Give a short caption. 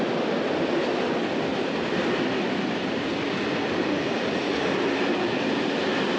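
Freight train of tarpaulin-covered wagons rolling past at speed, a loud, steady noise of wheels on rails.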